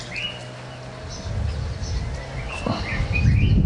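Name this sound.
bird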